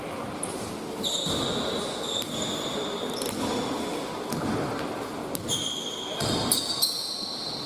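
A basketball bouncing on a hardwood gym floor, with sneakers squeaking on the boards in a large, echoing sports hall.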